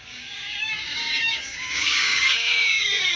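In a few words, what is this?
animal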